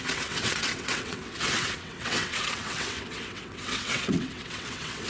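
Cling film crinkling and crackling irregularly as it is handled and peeled off a block of dough, with one sharp knock a little past the middle.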